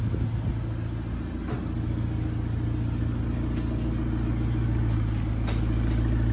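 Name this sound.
car engine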